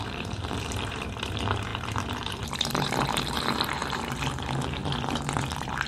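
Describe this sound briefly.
A thin stream of lukewarm water poured from a glass jug into bread flour in a glass bowl for bagel dough.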